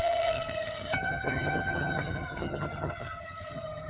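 Outdoor tornado warning siren sounding one long wail whose pitch slowly sinks, over low wind rumble on the microphone and a few scattered knocks.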